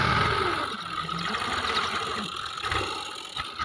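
Fiat 480 tractor's three-cylinder diesel engine running under load while its blade pushes soil, with a steady high whine. It is loudest for the first second, then eases.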